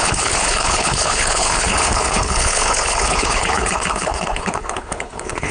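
Eachine ET6 model hit-and-miss four-stroke petrol engine running: a steady mechanical clatter with a sharp firing pop about once a second. It gets quieter over the last two seconds.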